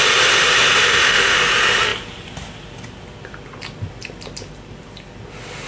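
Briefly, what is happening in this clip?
A drag on a vape.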